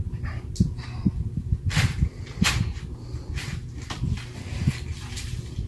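Cardboard boxes being handled: scattered short taps and rustles over a low steady hum.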